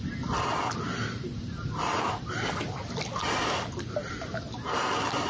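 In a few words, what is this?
breathing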